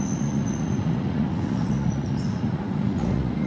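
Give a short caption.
Hanging loudspeakers of a sound installation playing noise recorded at the site of a logistics-warehouse fire: a steady, dense, deep rumbling noise with brief high squealing tones now and then.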